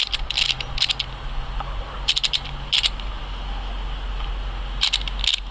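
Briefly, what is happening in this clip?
A string of short, sharp crackling clicks in uneven clusters.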